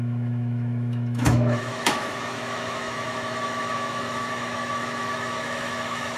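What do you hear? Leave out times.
Horizontal milling machine cutting through a solid aluminium bar with an old circular saw blade on its arbor.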